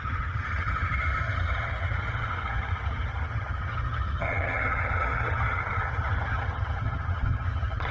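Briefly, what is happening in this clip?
Skateboard wheels rolling over asphalt, with wind buffeting the camera microphone. A few sharp clicks come from the board hitting bumps in the road.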